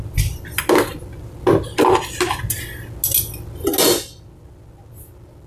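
Dishes and cutlery clinking and knocking, a string of short sharp clanks and clicks that stop about four seconds in.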